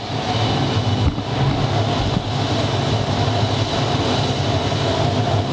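Waste-oil burner firing on the furnace at reduced throttle: a steady low roar of flame and air, with a thin steady whine over it. It swells over the first second and then holds.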